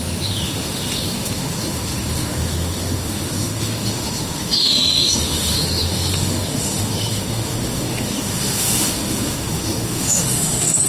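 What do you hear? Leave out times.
Birds calling over a steady outdoor background hiss.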